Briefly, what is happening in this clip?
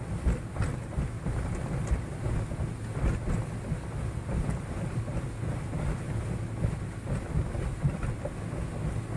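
Motorboat running fast over choppy water: a dense, low rumble of engine and rushing water, with uneven surges as the hull rides over the waves.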